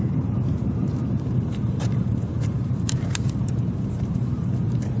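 A steady low outdoor rumble, with a few sharp clicks about two and three seconds in as a small mackerel is reeled up and lifted on a fishing rod.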